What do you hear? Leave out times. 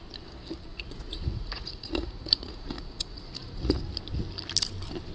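A person chewing hard, brittle mineral pieces such as slate pencil or baked clay, close up to a microphone held at the lips: many small, irregular crunches and crackles.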